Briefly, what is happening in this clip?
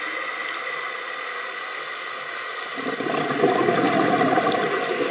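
Scuba diver breathing through a regulator underwater: four bubbling exhalations, with a short hiss of inhalation after each one, over a steady underwater hiss.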